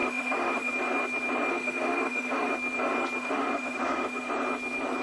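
NOAA 15 weather satellite's APT image signal coming out of a Yaesu FT-847 receiver: a steady high whistling tone with a regular tick-tock beat about twice a second, over radio hiss. Each beat marks one scan line of the weather image being sent down.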